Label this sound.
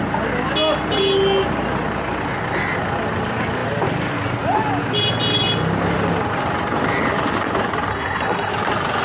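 vehicle horn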